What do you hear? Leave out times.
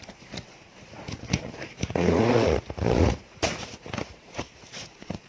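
Fabric bag handled close to the microphone and zipped shut: scattered rustles and clicks.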